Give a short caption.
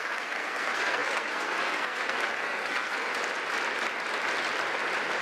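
Audience applauding: steady, dense clapping from a large crowd.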